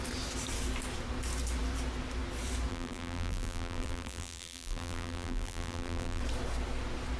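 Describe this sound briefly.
Trading cards and a plastic card sleeve being handled on a table: short, scattered scratchy clicks and rustles.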